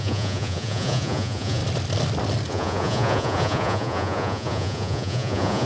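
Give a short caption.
Kolecer, Sundanese wooden wind propellers on tall bamboo poles, spinning in strong wind and giving a steady low whirring drone that swells and fades with the gusts. Wind buffets the microphone throughout.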